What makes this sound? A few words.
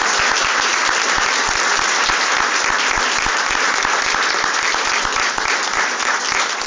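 applause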